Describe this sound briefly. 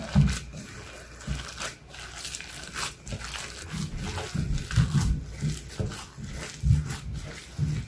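A gloved hand mixing minced pork and shrimp filling in a bowl: faint, irregular squishing and rustling.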